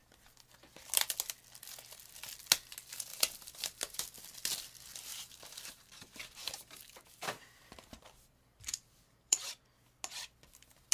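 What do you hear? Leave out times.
Plastic shrink wrap on a sealed Topps Finest baseball card box being slit with a utility knife and torn off, crinkling in bursts. Sharp clicks and taps come as the box and its packs are handled.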